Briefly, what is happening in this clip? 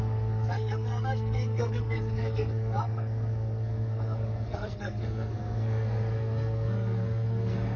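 Honda Civic's engine droning steadily under load at motorway speed, heard from inside the cabin.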